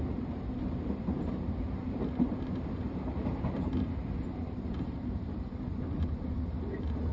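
Electric commuter train running at steady speed, heard from inside the car: a low rumble of wheels on rails with a steady hum from its Toshiba permanent-magnet synchronous traction motors, and a few faint clicks.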